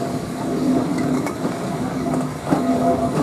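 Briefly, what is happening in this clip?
Steam-hauled auto coaches on the move, heard from an open carriage window: wheels run over the rail joints with a clickety-clack and a squeal that comes and goes. The train is pulled by GWR 6400 Class pannier tank no 6412.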